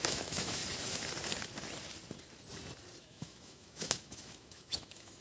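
Nylon rustling and crinkling of an inflatable sleeping pad being put down and spread on a tarp groundsheet, lasting a bit over a second, followed by a few soft clicks and taps.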